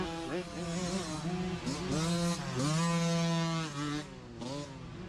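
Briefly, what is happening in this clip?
Small youth dirt bike engines revving hard along a dirt trail, the pitch climbing and dropping again and again as the riders throttle up and shift.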